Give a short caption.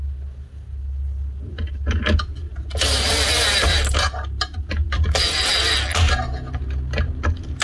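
Hand tools and small metal parts being handled during a power-tool repair.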